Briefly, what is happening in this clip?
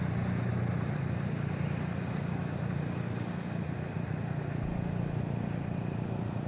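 Low engine rumble that slowly fades away, with a faint steady insect trill that becomes clearer as the rumble dies down.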